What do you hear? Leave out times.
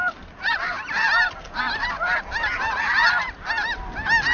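A large flock of snow geese calling: a dense, unbroken chorus of many overlapping high honks.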